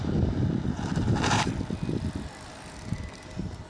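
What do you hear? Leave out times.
A 7000-watt electric mountain bike riding past on asphalt: a low rumble of tyres and wind on the microphone.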